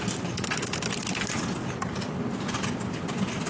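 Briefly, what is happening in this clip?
Typing on a computer keyboard: quick clicking keystrokes in several fast bursts with short pauses between, over a steady low hum.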